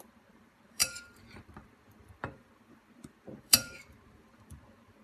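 A spoon clinking against a bowl and plate while scooping marinated strawberries: two sharp clinks with a brief ring, about a second in and again about three and a half seconds in, with lighter taps between.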